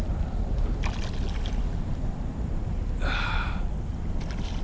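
Strong wind buffeting the microphone over choppy water, with a few light clicks about a second in and a short pitched buzz about three seconds in.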